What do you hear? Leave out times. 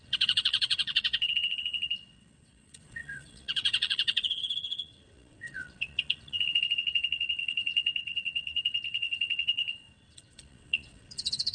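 Ashy drongo singing.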